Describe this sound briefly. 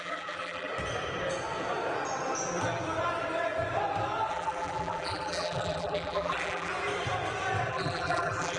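Basketball game sound in a large echoing sports hall: the ball bouncing on the hardwood court again and again as players dribble, with players and coaches calling out over it.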